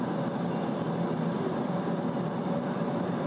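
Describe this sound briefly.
Steady cabin noise inside a Boeing 777-200 in flight: the drone of its Rolls-Royce Trent engines and the rush of air past the fuselage, a low hum under an even hiss.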